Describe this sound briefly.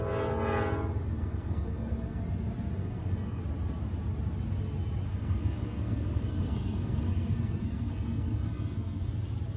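Diesel locomotive working hard with a heavy low rumble, sounding its air horn in salute: two short blasts.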